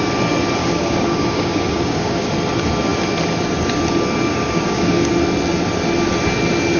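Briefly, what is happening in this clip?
Steady cabin noise inside a Boeing 777-200ER taxiing on low engine thrust. A steady engine whine of several tones sits over a constant air-conditioning hiss.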